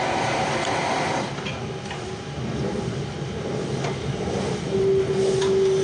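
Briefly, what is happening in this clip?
Small steam tank locomotive working slowly past with coaches.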